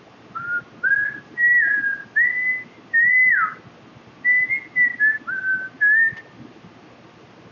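A person whistling a short tune in clear single notes, in two phrases: the first climbs and ends on a note that slides down, and the second steps down and back up.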